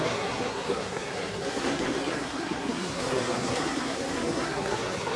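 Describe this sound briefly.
Small sea waves breaking and washing onto the shore, a steady rushing wash.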